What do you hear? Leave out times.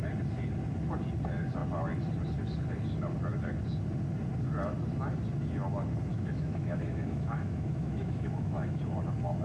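Steady cabin noise of a Boeing 747 in its climb, a constant low rumble of engines and airflow heard from a window seat inside the cabin.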